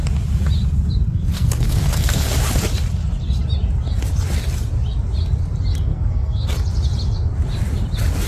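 Leaves of garden plants rustling and crackling in short irregular strokes, over a steady low rumble on the microphone. Faint high bird chirps come through now and then.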